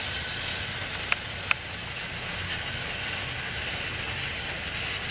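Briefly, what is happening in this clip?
Battery-powered TrackMaster Thomas toy engine running along plastic track, its small motor and gearbox whirring steadily.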